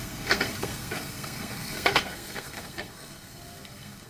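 Diced potato, ginger, garlic and green chilies frying in oil in a stainless steel pot, a steady sizzle. The pot is being stirred, with a few sharp scrapes or knocks against the metal in the first three seconds, and the sizzle is quieter after that.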